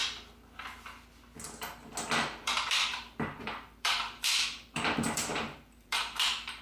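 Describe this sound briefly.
5.56 brass cartridges clicking and clacking as they are loaded through a Camo Brothers magazine speed loader into a 30-round rifle magazine: irregular sharp metallic clicks, many in quick clusters with short pauses between.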